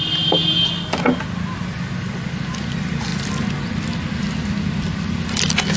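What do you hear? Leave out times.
Hands kneading oiled flour dough in a steel bowl.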